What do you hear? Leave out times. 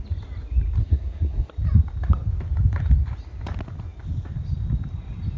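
Wind buffeting a phone microphone in uneven low gusts outdoors, with faint muffled voices in the background.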